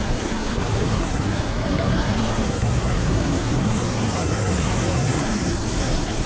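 Heavy surf breaking and churning over sea rocks, a loud steady wash, with wind buffeting the microphone and adding a low rumble.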